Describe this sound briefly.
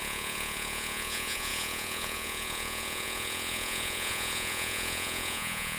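Go-kart engine heard from on board, running hard with its pitch rising and falling as the kart speeds up and slows for corners.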